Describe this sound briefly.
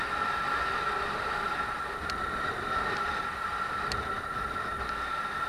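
Wind rushing over the camera on a moving Honda MSX125 motorcycle, with the bike's small single-cylinder engine running steadily underneath.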